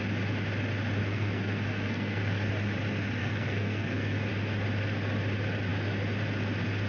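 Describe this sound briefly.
Steady drone of a turboprop airliner's engines and propellers in flight, heard inside the passenger cabin, with a strong low hum that holds constant throughout.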